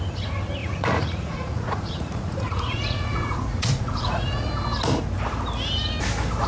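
A blade chopping: four sharp strikes a second or more apart, with high wavering calls in the background midway.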